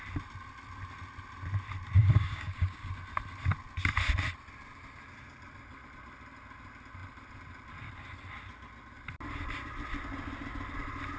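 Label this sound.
snowmobile engine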